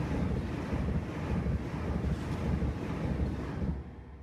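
Red high-speed electric train passing close at speed: a loud, steady rush of wheels on rail and displaced air, with the slipstream buffeting the microphone. The noise drops sharply about four seconds in as the last car clears, leaving a fading rumble.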